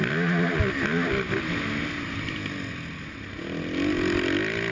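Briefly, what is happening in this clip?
Can-Am ATV engine revving hard and easing off again and again as it runs around a dirt motocross track, its pitch climbing and dropping with the throttle.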